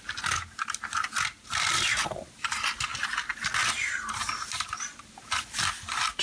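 Hands handling a LEGO car model on a cloth desk mat: scratchy scraping and rustling with many light plastic clicks.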